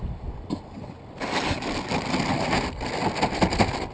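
A plastic bag crinkling and rustling as it is handled and twisted closed, starting about one and a half seconds in.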